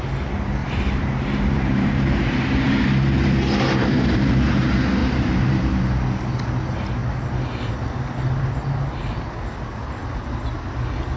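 A car driving past, its engine hum and tyre noise growing louder, loudest about three to four seconds in, then fading away.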